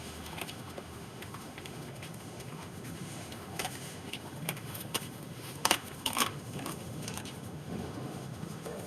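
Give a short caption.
German Shepherd chewing raw chicken feet, bones crunching in sharp, irregular cracks.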